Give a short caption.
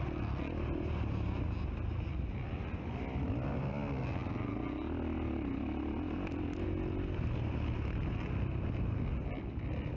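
Dirt bike engine, heard from the rider's own bike, revving up and down continuously as it is ridden hard around a motocross track, with a heavy low rumble underneath.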